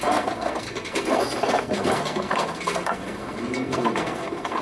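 Acoustic noise performance on hand-played objects: irregular clicks, rattles and scrapes over a low hum, with a low tone that slowly rises and falls about four seconds in.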